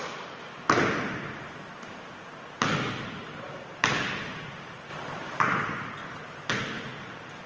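Basketball bouncing on a hardwood gym floor, about eight single sharp bounces at an uneven pace, each ringing out in a long echo around the big empty gym.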